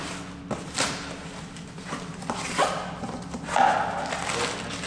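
Cardboard box being cut and pulled open by hand: a few sharp cardboard cracks and rustles, the loudest about four seconds in.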